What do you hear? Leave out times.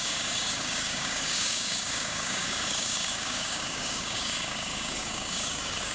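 Air ambulance helicopter running on the ground with its rotor turning: a steady turbine whine over the rotor's whir, holding an even level throughout.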